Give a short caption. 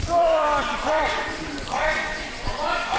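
Curlers' voices calling out across the ice, a few short shouted calls with gaps between them, over the background hiss of the rink.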